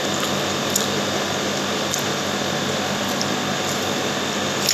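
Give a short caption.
Someone eating rice and pork with her hand: quiet chewing and a few short, sharp smacking clicks.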